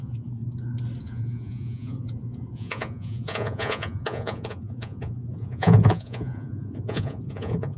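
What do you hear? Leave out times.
Irregular metallic clicks, taps and scrapes of hand work at the underside of a car's engine during an oil change, as a loosened part is turned and handled by hand.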